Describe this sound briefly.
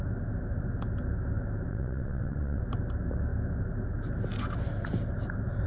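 Steering-wheel control buttons clicking several times as the instrument-cluster menus are scrolled, over a steady low rumble inside the car's cabin.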